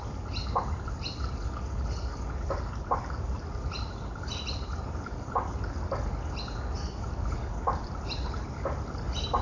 Soundscapes > Nature
A wet and froggy creek loop! With added serenade from the bugs. Not sure which specific one is making the sound, but I could see dragonflies everywhere. Recorded in summer in Victoria, Australia. Looped with REAPER
ambiance, Australia, bugs, creek, dragonfly, field-recording, frog, insects, loop, nature, summer